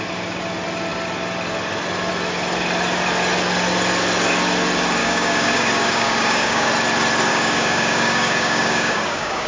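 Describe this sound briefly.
Scag zero-turn riding mower's engine running as the mower drives in, growing louder as it comes closer.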